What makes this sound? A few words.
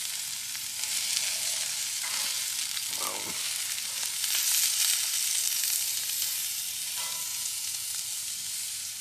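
burger sizzling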